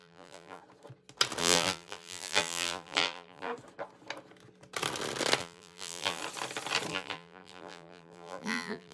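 A tarot deck being shuffled by hand: several short spells of card-on-card riffling, each about half a second to a second long, with pauses between.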